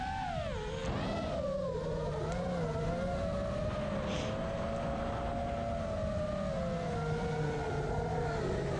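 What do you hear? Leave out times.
iFlight Nazgul 5 FPV quadcopter's motors and propellers whining, the pitch rising and falling constantly with the throttle.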